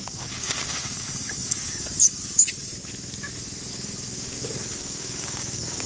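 Forest-floor ambience: a steady high-pitched buzz with three short, high chirps about one and a half to two and a half seconds in, and a light rustle of dry leaves as a long-tailed macaque walks across them carrying her infant.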